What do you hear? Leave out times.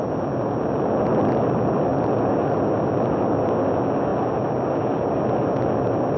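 Saturn V launch.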